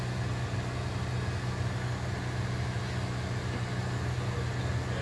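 Corded electric hair clippers buzzing steadily with a low hum as they trim a toddler's hairline.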